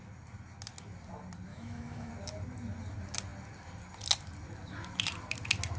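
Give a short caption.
An egg being tapped and its shell cracked open over a bowl: a string of sharp clicks and cracks.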